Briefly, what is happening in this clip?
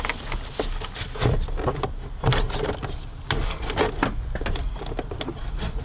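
Plastic airbox on a BMW E46 being unclipped and lifted out by hand: irregular clicks, knocks and scrapes of hard plastic as the mass airflow sensor plug and the airbox lid and housing come free.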